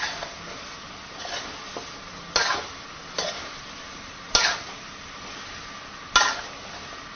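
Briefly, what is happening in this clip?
Mutton and masala sizzling as they are dry-fried (bhuna) in a metal kadai on a gas stove before water goes in.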